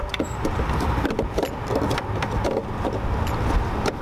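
Plastic tail-light bulb socket being pushed into the lamp housing and twisted to lock, making scattered clicks and knocks over a steady low rumble of hand-held camera handling.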